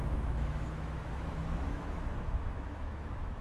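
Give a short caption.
Road traffic: cars driving past on a busy city street, with a steady low rumble and engine notes coming and going.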